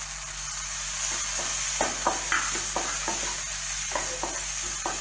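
Chopped onions, capsicum and tomatoes sizzling in oil in a non-stick pan. From about halfway through, a spatula scrapes and knocks against the pan in quick stirring strokes.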